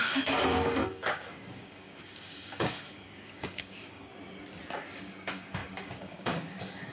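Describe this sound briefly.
Stainless steel kitchen utensils, pots and plates clattering and clinking as they are handled and set down on a countertop, in irregular knocks with a few brief metallic rings.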